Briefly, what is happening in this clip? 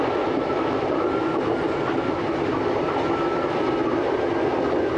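Old Kotoden electric railcar running steadily along the line, heard from inside the cab: the rumble and clatter of the wheels on the track, with a faint high whine.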